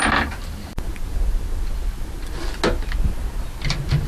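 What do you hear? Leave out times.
Cordless power driver spinning out the bolts of a K24 oil pump and balancer housing.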